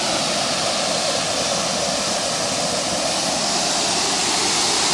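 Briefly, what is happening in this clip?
Waterfall pouring into a pond: a steady, loud rush of falling water, its tone slowly shifting.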